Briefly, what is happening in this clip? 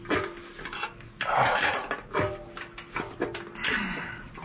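Handling noise as a fuel pump access plate is fitted to the underside of a steel motorcycle gas tank: scattered clicks and knocks of the plate and its hose fittings against the tank.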